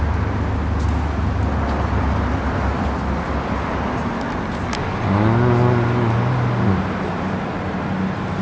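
Street traffic: a steady hum of car engines and passing vehicles. About five seconds in, a low pitched tone sounds for about a second and a half.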